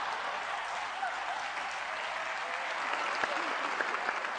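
Large theatre audience applauding steadily.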